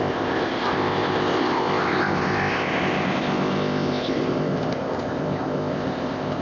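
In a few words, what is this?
engine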